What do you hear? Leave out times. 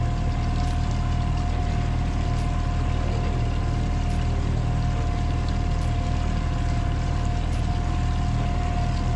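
Boat motor running steadily while the boat trolls, a low hum with a steady high whine over it.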